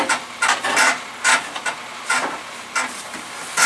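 Irregular light clicks, knocks and rustles of hands rummaging through small parts and objects on a shelf, about eight short sharp sounds spaced unevenly.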